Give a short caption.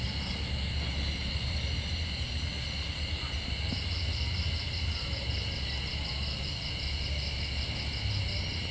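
Night insect chorus: crickets trilling steadily in several overlapping pitches, with a low steady hum underneath.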